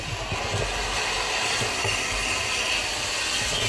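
Steady rushing hiss of water from a 2½-inch fire hose line flowing into a burning room, with a few short knocks.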